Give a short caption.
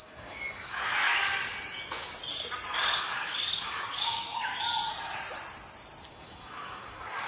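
Rainforest ambience.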